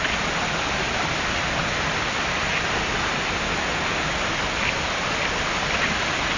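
Steady rush of a waterfall and the rocky stream below it: an even hiss of falling water, with a few faint ticks.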